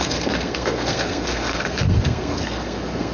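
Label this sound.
potato chips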